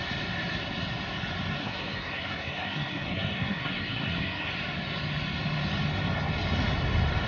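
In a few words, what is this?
diesel locomotive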